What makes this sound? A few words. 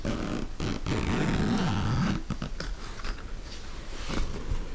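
zipper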